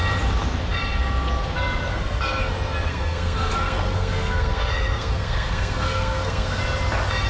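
Birds chirping in short, scattered notes over a steady low rumble.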